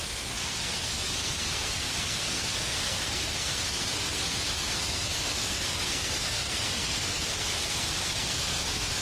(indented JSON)
{
  "title": "Former rail line, Jindřichovice pod Smrkem, Czechia - wind in the forest trees",
  "date": "2017-08-06 15:00:00",
  "description": "A mixed forest offers a slightly varied 'white noise' sound in the wind. Tascam DR-100 with primos.",
  "latitude": "50.96",
  "longitude": "15.28",
  "altitude": "418",
  "timezone": "Europe/Prague"
}